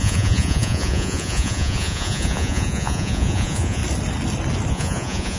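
Open log campfire burning with a few faint crackles over a steady low rumble.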